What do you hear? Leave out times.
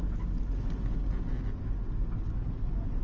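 Small bus driving along, heard from inside the cabin: a steady, loud low rumble of engine and road noise.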